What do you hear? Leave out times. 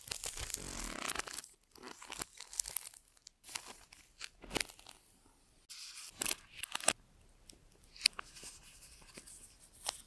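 Clear plastic shrink-wrap being torn off a headphone box.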